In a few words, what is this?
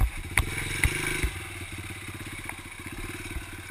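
dirt bike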